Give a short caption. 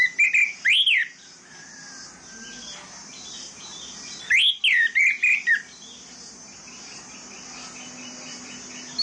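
Orange-headed thrush (anis merah) singing.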